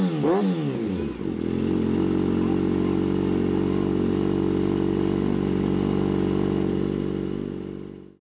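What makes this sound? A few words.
motorcycle engine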